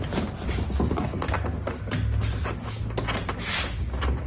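Scattered light clicks and taps of small metal hardware as a bolt and nut are fitted to a wire basket's bracket, over a low steady hum.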